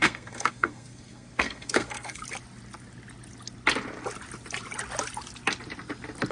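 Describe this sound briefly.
Marbles clacking and rolling down a marble run with water trickling through it.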